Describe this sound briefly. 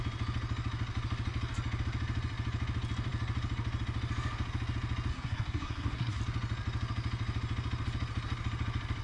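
Bajaj Pulsar NS200 BS6's single-cylinder engine idling steadily in gear, turning the rear wheel and drive chain.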